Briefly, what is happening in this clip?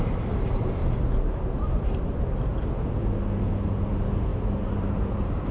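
Steady wind rumble on the microphone of a camera riding on a moving electric scooter, over street traffic noise.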